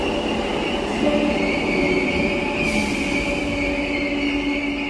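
Merseyrail Class 507 electric train braking into an underground station platform, running noise with steady high-pitched wheel and brake squeal that shifts in pitch as it slows to a stop. A short hiss comes about two and a half seconds in.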